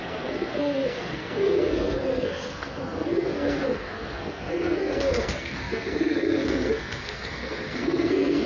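Domestic pigeons cooing: a steady string of low coos, roughly one a second.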